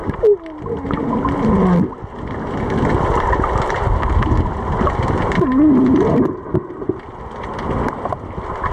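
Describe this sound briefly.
Underwater sound picked up by a camera held underwater.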